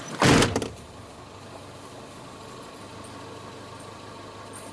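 A car door slams shut about half a second in, then the car's engine idles quietly, heard from inside the cabin.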